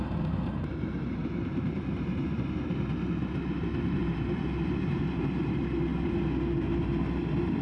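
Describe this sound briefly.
A tracked rice combine harvester's engine and machinery running steadily while it harvests.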